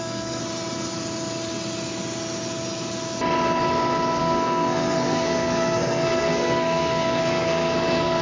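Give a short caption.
Woodworking power saw cutting poplar boards down to rough width.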